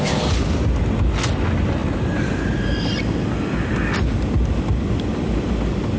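Wind buffeting an action camera's microphone on an open kayak on the water: a loud, steady, fluttering low rumble, broken by a few short clicks.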